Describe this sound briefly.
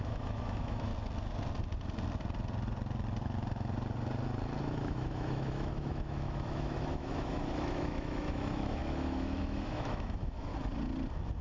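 Kawasaki KLR650 single-cylinder engine running under way on a dirt forest road, its revs climbing and dropping again and again, with wind noise on the helmet camera.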